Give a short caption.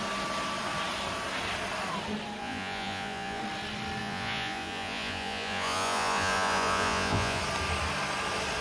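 Stick vacuum cleaner running steadily.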